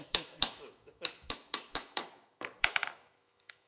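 Hammer striking a woodworking chisel, cutting into the edge of a wooden door: about eleven sharp taps, three or four a second, ending a little after three seconds in.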